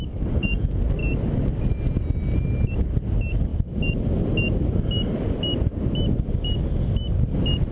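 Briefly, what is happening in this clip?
Wind rushing over the microphone in flight under a paraglider.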